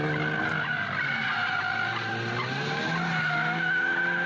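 Ford Focus RS sliding sideways on pavement, its tires squealing in a steady high screech while the turbocharged four-cylinder engine revs up and down several times.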